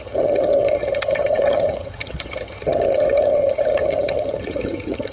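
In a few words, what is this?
water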